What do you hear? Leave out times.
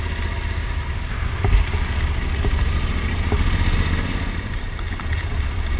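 Onboard sound of a Yamaha XT1200Z Super Ténéré being ridden.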